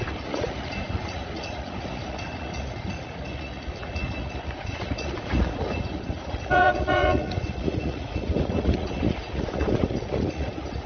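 A horn sounds two short toots in quick succession about six and a half seconds in, over a steady low rumble.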